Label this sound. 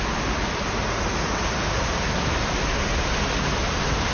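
rushing noise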